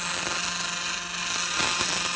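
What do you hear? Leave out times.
EL.EN Laser Blaster cleaning black crust off carved stone: a dense crackling as the laser pulses strike and ablate the crust, over a steady low hum from the machine.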